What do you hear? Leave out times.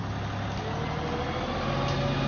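LS XR3135 compact tractor's diesel engine running steadily under load while its front loader bucket pushes into a brush pile.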